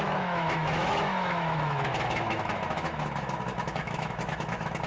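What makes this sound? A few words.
outboard motor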